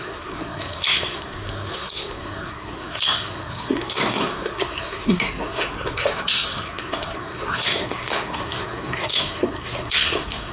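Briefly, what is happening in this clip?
Wet chewing and mouth smacks of a person eating semo fufu with spinach soup by hand.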